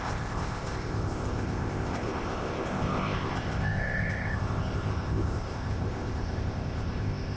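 H0-scale model trams running along the layout's track, their small motors and wheels giving a steady running noise over a constant background hum, with a brief faint high tone about four seconds in.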